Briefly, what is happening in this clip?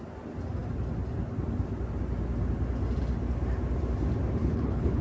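Steady low rumble of wind and ship noise on the deck of a car ferry under way, uneven like wind on the microphone.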